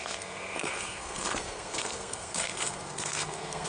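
Footsteps crunching on a gravel path at a slow walking pace, about one step a second.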